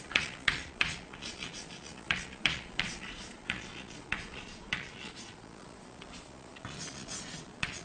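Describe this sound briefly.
Chalk writing on a blackboard.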